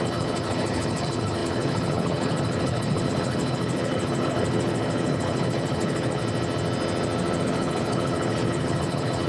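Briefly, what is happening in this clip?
Helicopter heard from on board in steady forward flight: a constant, unchanging drone from the engine and rotors, with several steady whining tones running through it.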